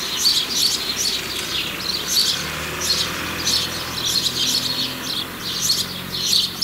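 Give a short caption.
Birds chirping continuously in rapid, high-pitched notes.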